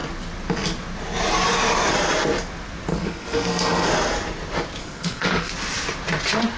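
Snap-off utility knife drawn along a steel ruler, scoring through oak tag pattern card in two scratchy strokes, followed by a few sharp knocks as the ruler and card are handled near the end.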